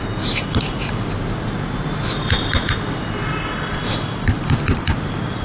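Pen stylus clicking and tapping on a tablet screen while handwriting: about ten short, sharp clicks at irregular intervals.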